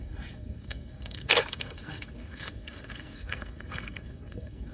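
Wood fire crackling under a cooking pot: scattered small pops, with one louder crack about one and a half seconds in.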